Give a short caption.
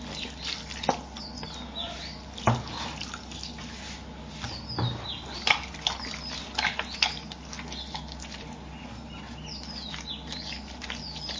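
Hands massaging marinade into raw whole chickens: irregular wet squelches, smacks and slaps of palms and fingers on slick chicken skin.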